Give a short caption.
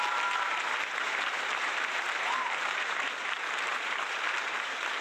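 A crowd applauding and cheering.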